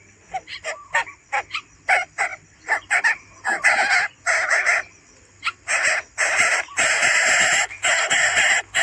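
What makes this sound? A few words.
bird chick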